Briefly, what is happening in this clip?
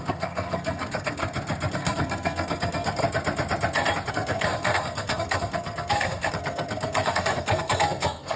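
Hydraulic breaker on a Bobcat compact track loader hammering rock in a rapid, continuous stream of blows over the loader's running diesel engine.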